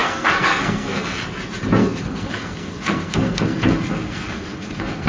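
Paintbrush scrubbing primer onto the underside of a metal shelf, in a few irregular rasping strokes.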